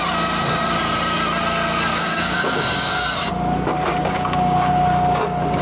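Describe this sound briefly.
Japa 365 firewood processor, driven by a Honda iGX700 V-twin engine, running under load with a steady hum and whine. Wood cracks and splinters repeatedly as logs are split.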